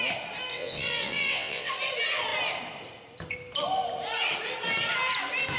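Basketball game on a hardwood gym floor: the ball bouncing and players' sneakers squeaking, in short repeated chirps, as they move about the court.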